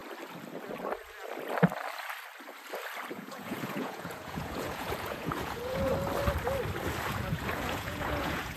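Small lake waves lapping at the shoreline, with one sharp click about one and a half seconds in. Wind starts buffeting the microphone with a low rumble from about halfway through.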